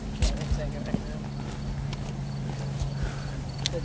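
Outdoor ambience with a steady low hum, scattered sharp clicks and knocks at irregular spacing, and faint voices in the background.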